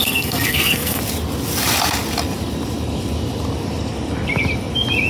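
Outdoor ambience with small birds chirping now and then, a few short chirps early on and again near the end. A few sharp clicks at the start and a brief rustle about one and a half seconds in.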